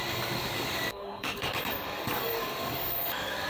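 Schwintek in-wall electric slide-out motors whirring as the RV slide room is drawn in, their pitch slowly rising, with a quick run of about four sharp pops about one and a half seconds in and one more soon after. The slide is running out of square, one side about 3 inches off the other, and the owner takes the popping for a sign that something is wrong.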